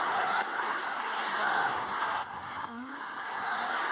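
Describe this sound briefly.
Heavy rain pouring steadily, with water streaming off the roof eaves.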